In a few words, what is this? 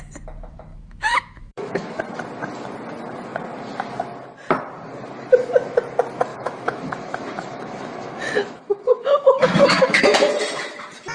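laughter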